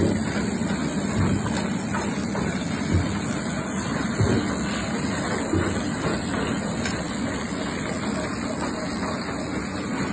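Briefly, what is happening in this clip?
Soap-wrapping machine and conveyor line running with a steady mechanical hum.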